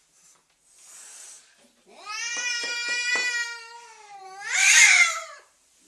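Domestic cat giving a long, drawn-out yowl, then a louder, harsher cry near the end, the sound of a cat defending its territory.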